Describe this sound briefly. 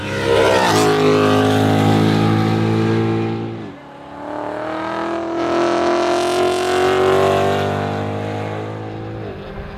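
Ford Mustang race car driving past at speed several times. The engine note swells as the car comes near and its pitch drops as it goes away, with a rougher, crackly stretch under lighter throttle in between.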